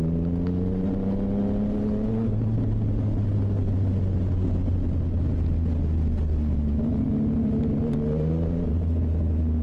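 Yamaha Tracer motorcycle engine riding through city traffic, rising in pitch as it accelerates near the start and again later, over a steady low rumble.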